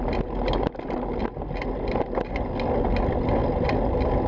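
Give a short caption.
Mountain bike ridden fast down a rough dirt trail: a steady rumble of tyres and wind on the camera microphone, with frequent clicks and rattles as the bike goes over rocks.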